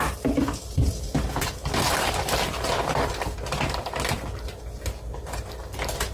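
A plastic package of sliced deli ham crinkling and tearing as it is handled and opened, in short irregular bursts that grow quieter in the second half.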